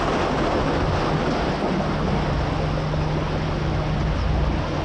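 Sea surf washing against a rocky shore, a steady rushing noise, with a faint low hum for a couple of seconds in the middle.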